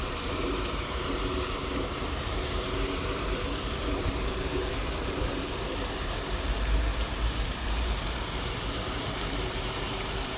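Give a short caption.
Wind buffeting the microphone in uneven gusts, over a steady low hum of distant town traffic.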